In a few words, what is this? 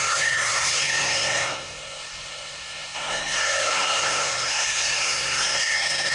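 power cutter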